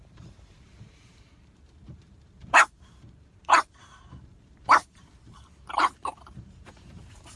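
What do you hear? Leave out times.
French bulldog making a demand bark for food.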